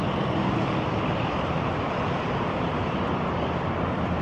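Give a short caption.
Steady traffic noise from a multi-lane expressway passing beneath: a continuous blend of car engines and tyres that holds an even level throughout.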